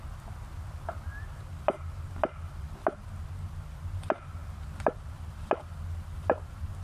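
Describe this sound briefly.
Kitchen knife slicing button mushrooms on a wooden cutting board.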